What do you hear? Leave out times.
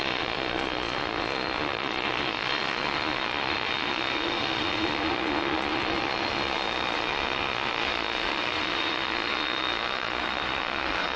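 McDonnell Douglas MD-11F freighter's jet engines running at low taxi power: a steady rushing sound with a thin high whine and a low hum held throughout.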